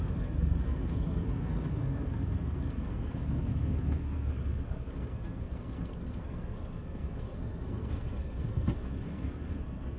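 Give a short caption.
A vehicle's engine and road noise heard from inside the cab.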